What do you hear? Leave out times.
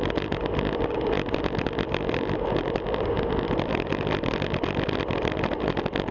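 Steady wind buffeting and road noise on a GoPro camera mounted low on a moving road bicycle.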